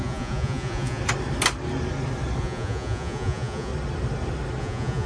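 Steady low rumble of engine and airflow noise on a Boeing 747-400 flight deck during the initial climb after takeoff, with two short clicks about a second in.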